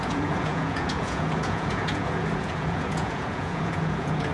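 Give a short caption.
Hail and rain pelting paving.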